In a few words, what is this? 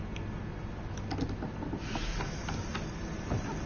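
waffle maker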